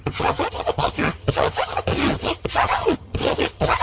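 Logo audio mangled by editing effects: rapidly chopped, stuttering fragments, several cuts a second, many with quick falling pitch glides.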